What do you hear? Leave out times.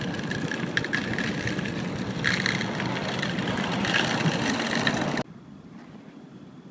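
Steady rushing noise of road traffic on a snow-wet road.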